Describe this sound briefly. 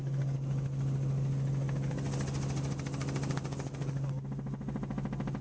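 Helicopter in flight heard from on board.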